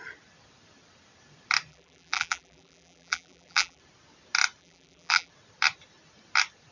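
Computer mouse button clicking about a dozen times, single sharp clicks with a quick pair near the start, spaced roughly half a second to a second apart.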